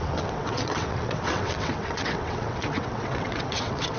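Scissors cutting through a sheet of paper: a run of irregular sharp snips and paper rustles, over a steady low hum.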